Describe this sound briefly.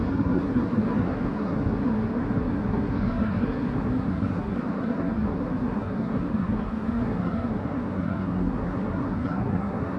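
Irish Rail 29000 class diesel multiple unit running, a steady diesel engine drone with a low hum that holds throughout.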